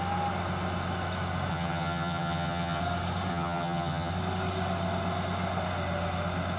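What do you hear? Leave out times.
Small crawler bulldozer's diesel engine running steadily under load as it pushes over trees, with a high whine above the engine drone that wavers up and down in pitch.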